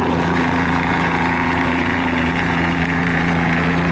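Motor boat's engine running at a steady pitch as the boat gets under way from the quay.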